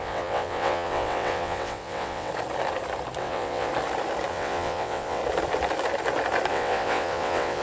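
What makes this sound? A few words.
toy truck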